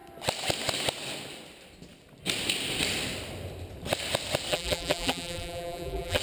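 Sharp clicks and taps over a rustling hiss: a few scattered ones early on, then a quick run of about six a second, from players moving and gear and guns working during an indoor airsoft game.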